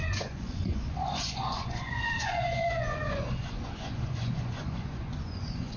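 Dog whining in a few high, falling cries, with a single sharp knock about a second in.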